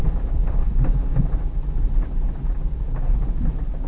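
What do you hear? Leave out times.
Hyundai Terracan's 3.5 V6 heard from inside the cabin, a low steady drone while the SUV crawls along a snowy track, with the tyres rumbling over snow and scattered knocks and rattles from the uneven ground.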